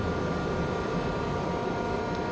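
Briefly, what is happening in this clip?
Steady drone of a running three-phase machine unit, several constant tones over an even noise with a low electrical hum.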